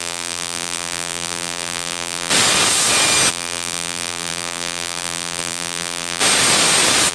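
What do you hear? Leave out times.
Compressed air at about 7 bar blasting from a nozzle into a hand-held ball bearing, spinning it at very high speed: a loud, steady jet-like hiss with faint whistling tones that slowly rise in pitch.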